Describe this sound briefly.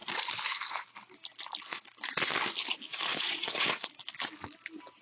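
Foil wrappers of baseball card packs crinkling and tearing as the packs are ripped open and handled, in irregular bursts with short pauses between them.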